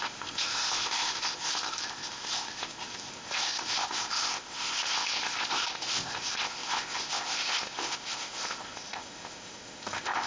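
Sheet of paper rustling and crackling in irregular bursts under the hands as thread is pulled through a paper patch and tied off in half hitches, with small ticks of paper and thread handling.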